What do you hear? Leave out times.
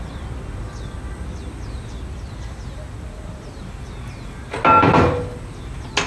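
Steel coupling parts, a toothed drive gear ring and flange plates, clanking against each other and a steel workbench as they are handled.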